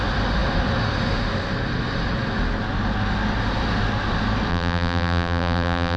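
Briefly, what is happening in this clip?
Polaris Sportsman ATV engine running steadily under way on a dirt forest track, with a constant rush of wind and tyre noise over a helmet-mounted microphone.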